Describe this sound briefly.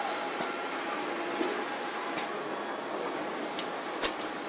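Car-body assembly line noise.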